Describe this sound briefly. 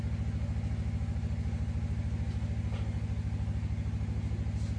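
An engine running steadily at a constant speed: a low, even hum with a fast pulse, unchanged throughout, with a few faint clicks over it.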